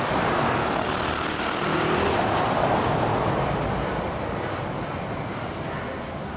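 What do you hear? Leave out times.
Road traffic noise, swelling and fading as vehicles pass.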